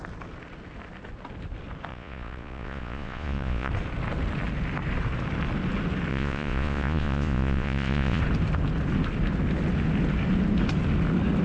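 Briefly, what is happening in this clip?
Wind buffeting the camera microphone, along with tyre rumble on a gravel track.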